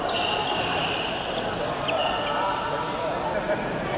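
Badminton hall ambience between rallies: sports shoes squeaking on the court floor in a few short high squeals, over a steady background of voices in a large echoing hall.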